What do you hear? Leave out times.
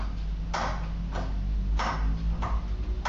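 Escapement of a LEGO Technic mechanical clock ticking.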